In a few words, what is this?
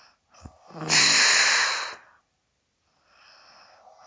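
snoring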